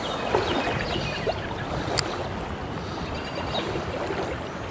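Shallow creek water running over a rocky bed, a steady rushing wash, with a small sharp click about two seconds in.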